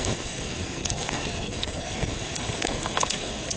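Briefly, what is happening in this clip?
Wood campfire crackling: scattered sharp pops and snaps over a steady low hiss.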